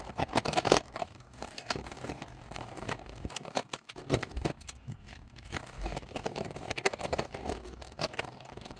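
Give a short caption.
Irregular scraping, clicking and rattling as vinyl siding is flexed apart and a plastic recessed outlet box is worked into the wall opening.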